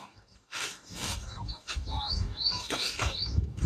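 A bird chirping, four short, quick notes in the second half, over several sharp knocks and a low rustling rumble.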